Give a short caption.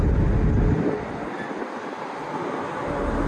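Running noise heard inside a moving city bus.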